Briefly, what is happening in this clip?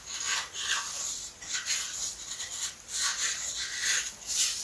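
Knife shaving a balsa wood propeller blade, thinning it from the backside.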